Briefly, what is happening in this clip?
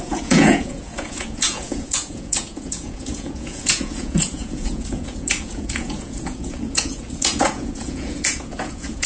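Close-up eating sounds of gnawing and sucking meat off cooked buffalo head bones by hand: irregular wet smacks, slurps and small crunches, a few of them much louder than the rest.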